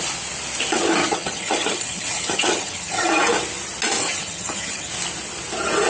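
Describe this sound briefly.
A metal ladle stirring and scraping spinach and gongura leaves in a hot oiled kadai, with irregular clinks and scrapes over a steady frying sizzle. The leaves are being fried until no moisture is left in them.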